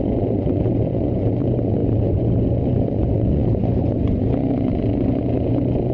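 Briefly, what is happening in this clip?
Suzuki LT-Z400 quad bike's single-cylinder four-stroke engine running under way on a rough track, heard from a helmet-mounted camera, its note rising and falling a little with the throttle.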